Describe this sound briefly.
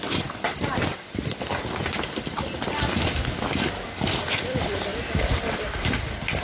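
Several people's footsteps crunching and stones clattering underfoot on a loose rocky path as they carry a stretcher, in many irregular knocks, with faint voices underneath.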